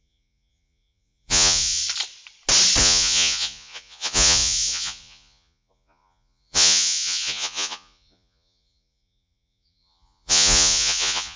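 Five rifle shots from a 6.5 Creedmoor bolt-action and a .223 gas-operated rifle, each a sharp crack with a short echoing tail. The first three come close together, then one more about two seconds later and the last near the end: follow-up shots at a running coyote.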